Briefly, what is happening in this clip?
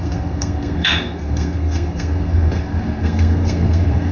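Barber's scissors snipping through hair in short, light clicks, over a steady low hum.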